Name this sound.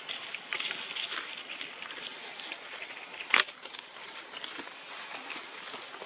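dry leaves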